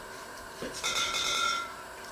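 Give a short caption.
Kitchen knife slicing through a sausage and knocking on a wooden cutting board.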